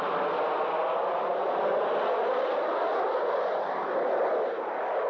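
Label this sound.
aircraft engine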